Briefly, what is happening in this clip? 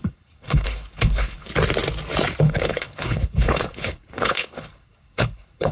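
Thick white slime being squeezed, folded and pressed by hand, giving dense runs of small crackling clicks and pops, with short pauses between handfuls.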